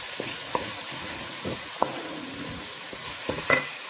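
Chopped onions sizzling in hot ghee in a kadhai while a wooden spoon stirs them, with a few sharp taps of the spoon against the pan, the loudest near the end.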